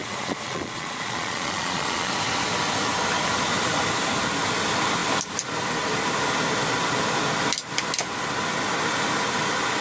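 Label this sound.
blower fan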